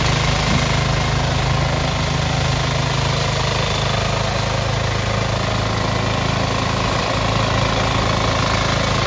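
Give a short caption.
Small walk-behind rice combine harvester running steadily as it works through the rice, its engine note carrying a steady higher whine.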